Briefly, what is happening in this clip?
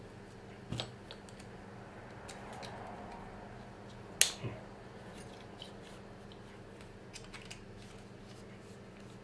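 Scattered small clicks and taps as a hex key works bolts and nuts on a 3D-printed plastic part.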